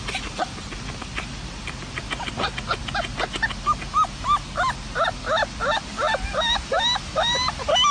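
Puppy giving short, high-pitched yips one after another, starting about two and a half seconds in and coming about twice a second, growing more frequent near the end.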